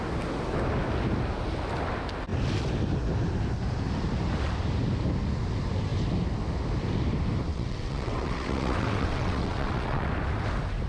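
Ocean surf breaking and washing over shoreline rocks, with heavy wind buffeting on the microphone.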